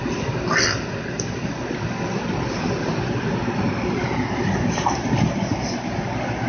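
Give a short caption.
Cavalier King Charles Spaniel puppy at play on a couch.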